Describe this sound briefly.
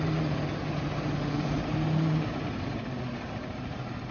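Autocar WX garbage truck's engine running as the truck moves along.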